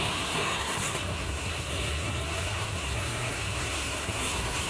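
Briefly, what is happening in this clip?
Oxy-fuel cutting torch hissing steadily as its oxygen jet cuts through thick steel plate.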